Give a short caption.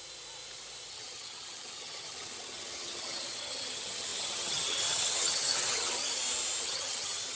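Parrot AR.Drone 2.0 quadcopter's four electric motors and propellers whining in flight, the pitch sliding up and down with throttle changes.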